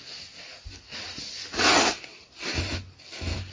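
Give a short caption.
Rustling and rubbing of a hand and clothing close to a phone's microphone in several bursts.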